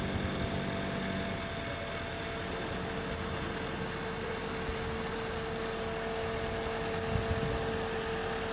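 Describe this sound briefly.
Truck-mounted aerial work platform running: a steady engine and hydraulic hum with a faint held whine that comes and goes as the boom lowers the basket.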